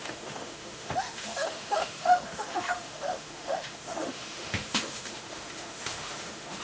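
Four-week-old Berger des Pyrénées puppies whimpering in a quick run of short, high squeaks during the first half, followed by a couple of sharp clicks.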